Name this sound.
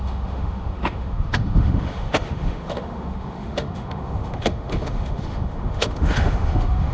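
wind noise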